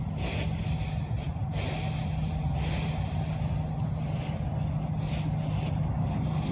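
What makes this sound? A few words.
dry leaves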